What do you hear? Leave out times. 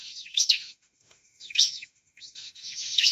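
Bar-winged prinia (ciblek) singing vigorously and without pause: fast runs of sharp, high chirps and trills, repeated in quick bursts.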